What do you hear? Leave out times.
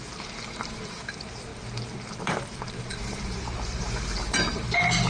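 Thin fish curry gravy simmering and sizzling steadily in a wok as fried pabda fish are laid into it one by one.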